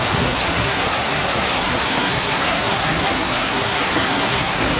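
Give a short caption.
River Tay whitewater rapids, a steady, loud rush of fast water tumbling over rocks.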